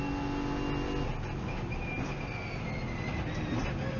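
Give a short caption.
Mercedes-AMG GT4's twin-turbo V8 heard from inside the cockpit, running hard on track.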